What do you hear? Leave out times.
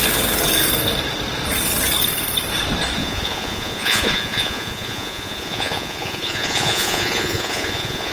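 Ninja kart engines running at racing speed in a close pack, heard from onboard one of the karts, a loud, steady mechanical drone with a few louder swells.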